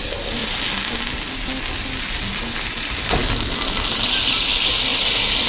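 A cube of butter sizzling as it melts in a hot nonstick frying pan, a steady frying hiss that slowly grows louder as the pan heats.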